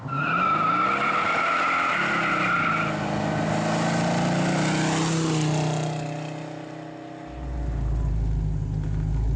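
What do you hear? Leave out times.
Buick 455 V8 with dual exhaust accelerating hard under an automatic transmission, its pitch climbing and dropping back as it shifts up through the gears.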